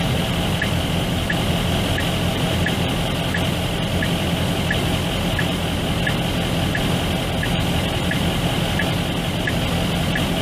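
Car turn signal ticking steadily, about one and a half ticks a second, over the low hum of the car idling, heard inside the cabin.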